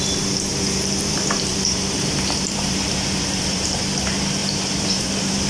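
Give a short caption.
Hot oil sizzling steadily as sesame-coated binangkal dough balls deep-fry in a pan, with scattered small pops. A low steady hum runs underneath.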